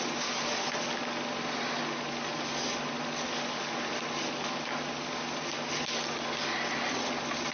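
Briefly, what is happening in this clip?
Soft rustling and swishing of cotton cord being pulled and tied by hand into macrame knots.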